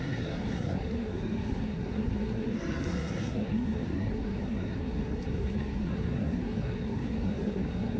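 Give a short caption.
Jet airliner engines running at taxi power, heard inside the cabin beside the engine: a steady rumble with a constant low hum.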